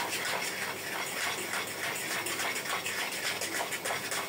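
A utensil beating pancake batter in a bowl, faint steady knocks and scrapes against the bowl about three times a second.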